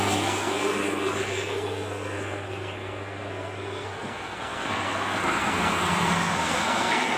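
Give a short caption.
Intercity coaches and other traffic passing on a highway: engine and tyre noise swells and fades with each pass.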